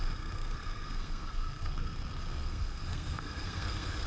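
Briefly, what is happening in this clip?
Riding through wet streets: a steady low rumble of engine, tyres and wind.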